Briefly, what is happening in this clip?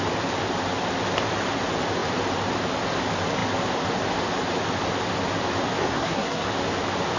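Whitewater rapids of a forest creek pouring over a low rock ledge: a steady, unbroken rushing of water.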